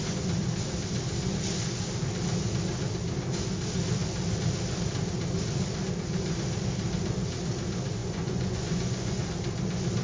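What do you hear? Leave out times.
Paddy thresher's spinning drum running with a steady hum.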